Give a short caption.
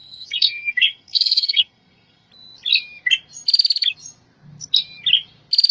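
Prinias (prenjak), male and female, calling in a noisy back-and-forth.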